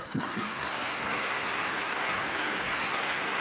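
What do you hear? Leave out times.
Audience applauding.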